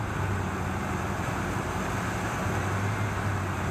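Chevrolet 305 V8 with a Rochester Quadrajet carburetor idling steadily, heard close up under the open hood.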